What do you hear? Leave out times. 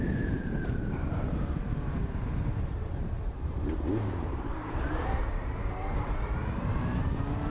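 Yamaha FZ1 motorcycle's inline-four engine under way.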